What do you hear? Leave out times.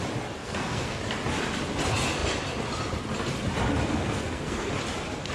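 Fabric rustling and items knocking and clattering as a coat is dragged out of a bin of mixed clothes and toys.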